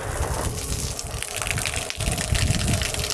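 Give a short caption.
Water gushing out of an opened outlet on a rooftop solar hot-water line, a spraying jet splashing onto concrete.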